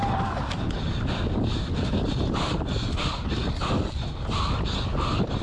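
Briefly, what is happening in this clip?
Mountain bike ripping down a rough dirt trail, heard on a helmet camera: steady wind and trail rumble on the microphone.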